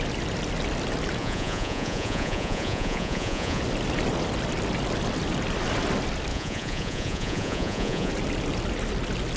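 Steady aquarium water noise: air bubbles rising and breaking at the surface, with water trickling and splashing, continuous without pause.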